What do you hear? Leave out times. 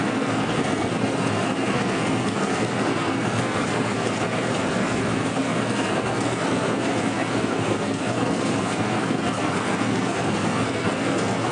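Seed potato cutter running: its belt-and-pulley drive, conveyor and bladed rollers turning with a loud, steady mechanical rattle and the clatter of potatoes tumbling through and dropping as cut pieces.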